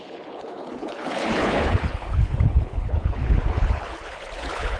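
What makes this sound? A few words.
waves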